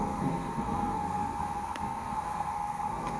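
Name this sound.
rumble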